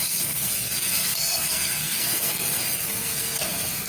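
Chopped vegetables sizzling as they are stir-fried in an iron kadhai, a metal slotted spatula scraping and tossing them. The spatula strokes come out louder right at the start, at about a second and a half, and shortly before the end.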